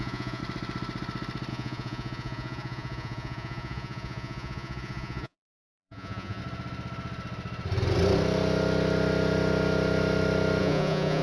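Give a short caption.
Small gasoline engine of a hydraulic log splitter running steadily.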